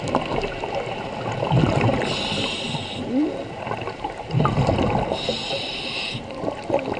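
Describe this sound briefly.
Scuba regulator breathing heard underwater: exhaled bubbles gurgling and rumbling.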